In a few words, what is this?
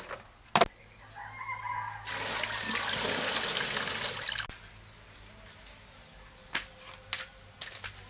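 chicken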